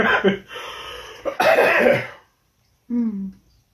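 Coughing set off by the heat of a very hot chili-pepper sauce: three harsh bursts in the first couple of seconds. A short voiced sound, falling in pitch, follows a moment later.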